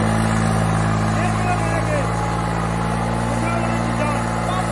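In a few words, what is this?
tractor engine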